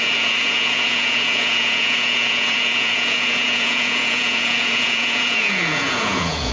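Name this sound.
blender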